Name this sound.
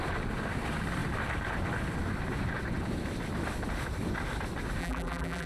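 wind noise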